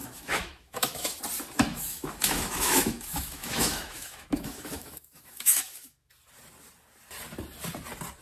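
Cardboard flaps of a large shipping box being pulled open and folded back, rustling and scraping in irregular bursts, with a lull about five seconds in.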